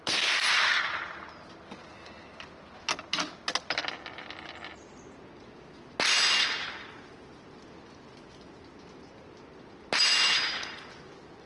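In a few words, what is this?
rifle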